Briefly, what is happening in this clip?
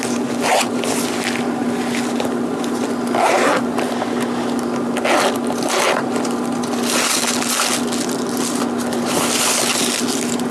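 Metal zipper on a leather backpack pulled along in about seven short strokes.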